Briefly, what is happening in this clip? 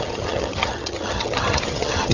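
Mountain bike rolling along a grassy dirt singletrack: steady tyre and air noise.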